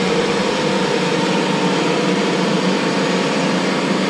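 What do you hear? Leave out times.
Steady mechanical hum, like a fan or motor running.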